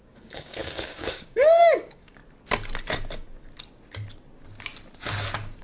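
Table handling sounds: paper tissue rustling and light clicks of oyster shells and dishes. About one and a half seconds in comes a short hummed vocal sound that rises and falls, the loudest sound here.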